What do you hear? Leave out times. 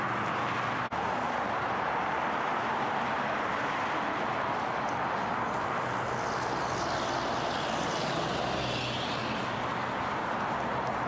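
Steady roar of passing freeway traffic.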